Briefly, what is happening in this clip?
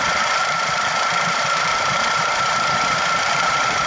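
Yamaha 6E9 40 HP two-stroke outboard engine, cowling off, running steadily at a constant speed.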